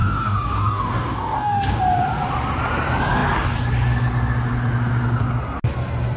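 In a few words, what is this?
fire engine siren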